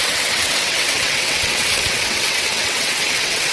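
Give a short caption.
Steady rush of running water in a rocky creek, with a few brief low rumbles underneath.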